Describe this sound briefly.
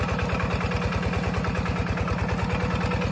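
An engine running steadily with a rapid, even chug that does not change in speed.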